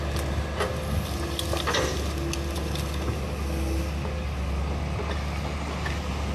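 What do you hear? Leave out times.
Hitachi crawler excavator's diesel engine running steadily with a low hum, broken by several sharp knocks.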